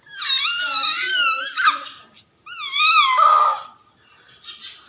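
A baby's high-pitched squealing: two long wavering squeals, the second ending in a breathy rush, then a few faint small sounds.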